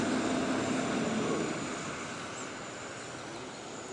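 Steady low mechanical drone with a hum of several pitches, fading away about halfway through.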